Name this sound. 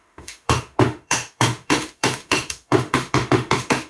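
palette knife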